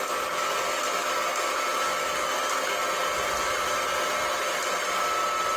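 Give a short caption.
Electric heat gun running steadily on its low fan setting, a steady rush of hot air with a thin whine over it.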